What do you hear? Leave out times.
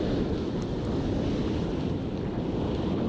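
Surf washing and breaking on a sandy beach, with wind buffeting the microphone.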